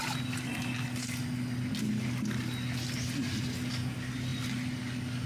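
Steady low hum of a motor, with light rustling and a few small knocks as hands handle a mesh net enclosure at the water's edge.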